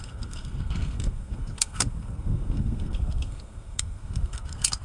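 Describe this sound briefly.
Steel via ferrata carabiners clinking against the safety cable and each other.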